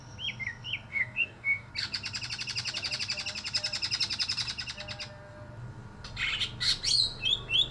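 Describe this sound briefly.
Male greater green leafbird (cucak ijo) singing loudly. Quick runs of sharp, whistled notes that sweep up and down alternate with harsh, buzzing chatter.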